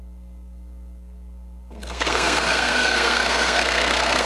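A steady electrical hum, then about two seconds in a power tool starts running loudly and steadily at a bench.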